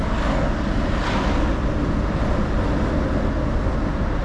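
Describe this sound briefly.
Mercedes-Benz Actros L truck driving along: a steady low engine and road rumble, with a few brief whooshes along the way.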